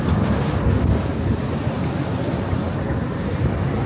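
City street traffic at a busy intersection: cars and a bus running close by as a steady low rumble, with a soft knock about a second in.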